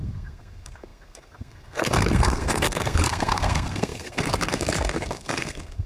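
Close, dense crunching and crackling rustle, like dry material being crushed or handled, lasting about four seconds from about one and a half seconds in, with one dull thump near the end.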